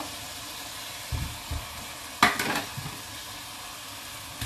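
Tomato-onion curry masala sizzling steadily in a pan as boiled potato chunks are cut and dropped into it. A few soft thumps come about one and a half seconds in, then one sudden loud knock about halfway through.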